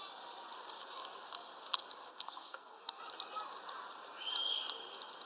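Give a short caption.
Eurasian red squirrel eating seeds close to the microphone: irregular sharp clicks and crunches of gnawing and cracking.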